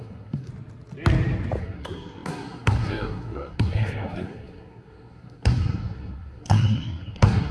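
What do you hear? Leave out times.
A basketball dribbled on a hardwood gym floor: irregular hard bounces, each ringing on in the echo of the large empty hall.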